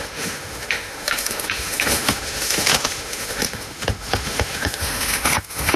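Footsteps crunching through dry dead leaves and grass, with twigs snapping in quick, irregular cracks, as someone pushes on foot through woodland undergrowth.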